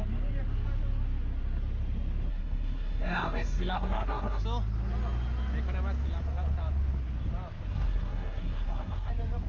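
Steady low rumble of a vehicle's engine and road noise, heard from inside the moving vehicle, with people's voices talking over it, most clearly about three to five seconds in.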